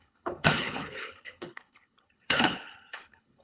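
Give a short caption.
Steel ladle stirring and scraping through simmering milk and tapioca pearls in a steel saucepan.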